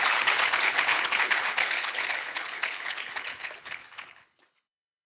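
Audience applauding, the clapping fading away and ending about four and a half seconds in.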